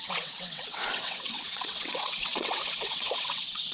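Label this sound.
water splashing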